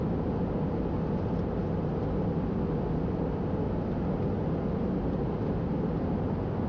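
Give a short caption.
Steady in-flight cabin noise of an Airbus A320-214, heard from a window seat: the rush of air past the fuselage and the drone of its CFM56 engines, with a steady low hum beneath and no change in level.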